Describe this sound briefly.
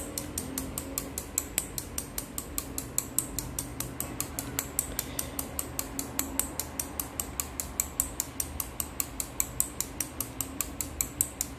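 SRD-05VDC-SL-C 5 V relays on an eight-channel relay module clicking in a rapid, even train as they switch on one after another in a repeating chase sequence, driven by a shift register.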